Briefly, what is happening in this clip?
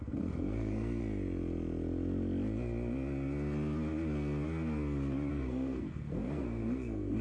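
Enduro dirt bike engine, ridden on the throttle.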